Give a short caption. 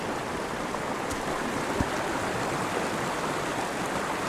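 Small mountain stream running fast over rocks and boulders in shallow riffles, a steady rushing and splashing of water.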